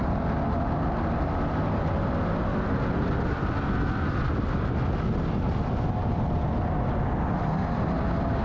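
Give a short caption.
Bomber-class stock car's engine at racing speed, heard from the hood: loud and continuous, its pitch rising and falling several times as the car accelerates down the straights and lifts off for the turns.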